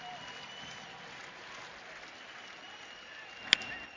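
Steady murmur of a ballpark crowd, then a single sharp crack of a wooden bat on the baseball near the end. The hitter is jammed on the pitch and bloops it toward left field.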